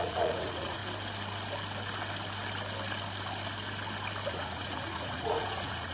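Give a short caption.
Small garden pond waterfall trickling steadily down stone steps into the pond, over a steady low hum.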